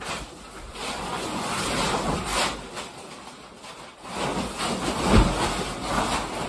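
Insulated fabric of a pop-up hub ice shelter rustling and shifting as its walls are pushed out, with a dull thump about five seconds in and a sharper knock near the end.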